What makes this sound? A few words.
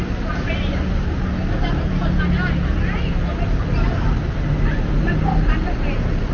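road traffic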